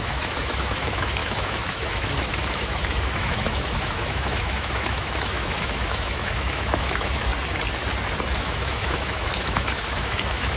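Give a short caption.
Steady rain falling, an even hiss with scattered drops ticking sharply on a hard surface.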